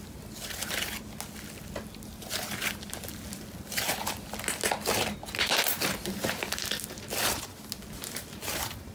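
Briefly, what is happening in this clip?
Orange clear-and-clay fizz slime being squished, folded and stretched by hand, giving scattered soft crackles and pops, with a few louder ones.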